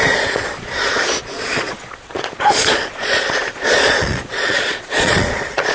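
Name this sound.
breathing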